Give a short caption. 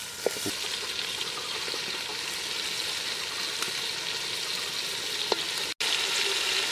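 Spice paste and raw chicken pieces sizzling in hot oil in an aluminium pot, stirred with a wooden spatula.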